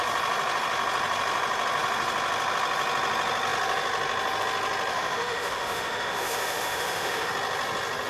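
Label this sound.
combine harvester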